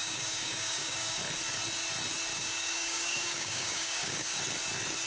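Electric hand mixer running steadily at a constant whine, its beaters whisking cake batter in a plastic bowl.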